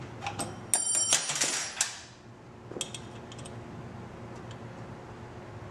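A couple of small clicks, then about a second and a half of loud metallic clinking and rattling with a ringing edge, then a few light ticks: a hex key working the bolts of a motorcycle's metal cheese wedge engine cover as they are snugged up.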